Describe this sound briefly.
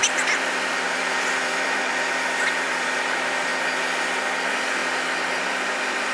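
Truck engine running steadily with a droning hum while the truck's crane boom is worked.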